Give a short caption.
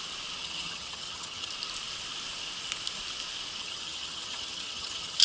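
Steady patter of rain.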